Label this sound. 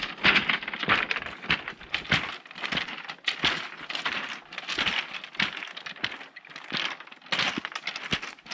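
footsteps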